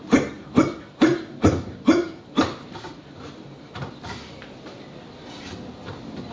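Wooden cot slat being pounded down onto its dowels with the heels of the hands: about seven quick knocks, roughly two a second, then fainter knocks as the slat is worked, seating a dowel joint in a test fit.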